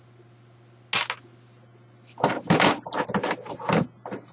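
Hard plastic action figures being handled and set down: one sharp clack about a second in, then a run of irregular clattering knocks from about halfway through.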